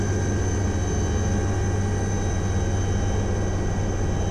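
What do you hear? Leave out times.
Alouette III helicopter running steadily, its turboshaft engine giving a constant high whine over the deep drone of the rotors.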